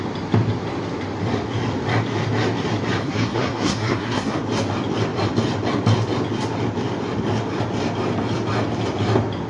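Short hand saw cutting a thin wooden board, repeated back-and-forth strokes that stop about nine seconds in.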